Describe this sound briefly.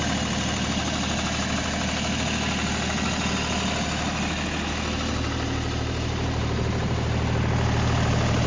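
Deutz F3L1011F three-cylinder diesel of a Ditch Witch 3500 trencher running steadily at idle.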